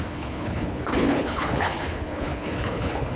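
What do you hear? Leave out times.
Boxing gloves smacking against gloves, arms and padded headgear during sparring: irregular sharp thuds, sometimes two or three in quick succession, with pauses between the exchanges.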